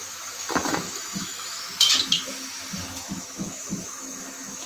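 Hot oil sizzling steadily as urad dal vadas finish deep-frying in a kadhai, with a few sharp clinks of the steel slotted spoon, the loudest about two seconds in.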